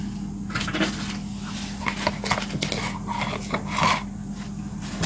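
Light rustling, scrapes and small knocks from things being handled and the camera being moved, over a steady low hum.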